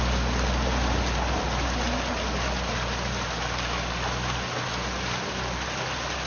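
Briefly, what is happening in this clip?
Small fountain jets splashing steadily into a shallow pool, a continuous rain-like patter of falling water.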